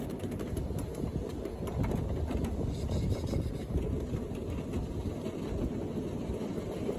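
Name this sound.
miniature train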